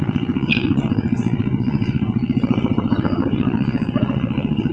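A small engine running steadily with a fast, even pulse, with faint, high bird chirps over it.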